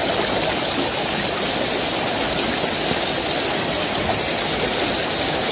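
Shallow river flowing steadily: a continuous rush of moving water.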